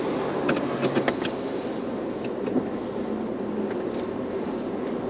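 Car cabin noise while driving slowly: a steady low engine and road rumble, with a few faint clicks about half a second in.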